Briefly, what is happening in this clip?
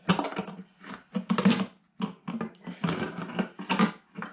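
Handling noise from a black box casing being opened by hand.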